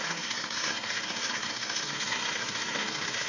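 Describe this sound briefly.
Bowman E101 toy live steam engine and the model workshop machines it drives through rubber bands off a lineshaft, all running together with a fast, steady mechanical clatter.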